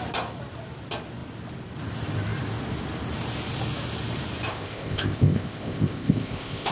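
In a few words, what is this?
griddle frying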